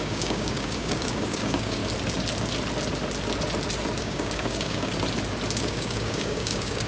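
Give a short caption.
Steady rain falling on a wet wooden deck and fallen leaves, with many single drops ticking sharply close by.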